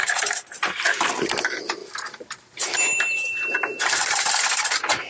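Manual chain hoist being hauled by its hand chain to lift a Perkins 4-108 marine diesel: steel chain links rattling and clattering through the hoist in quick irregular clicks, with a brief high steady tone about two and a half seconds in.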